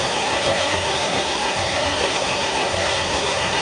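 Swapped-in GM LS V8 being cranked over by its starter for the first time after rewiring, turning steadily with a rhythmic low pulsing and not firing.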